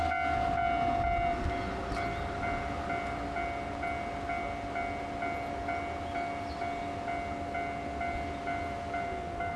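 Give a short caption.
Japanese railway level-crossing warning bell ringing in a steady, even rhythm while the crossing stays closed.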